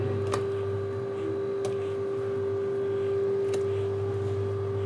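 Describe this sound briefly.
A steady hum, with a few faint sharp clicks as fried lentil dumplings are set by hand into a steel pot of whipped yogurt.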